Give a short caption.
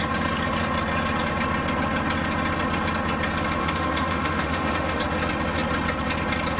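The straight-piped gasoline engine of a Bantam C35 dragline crane runs loud and steady while the crane digs.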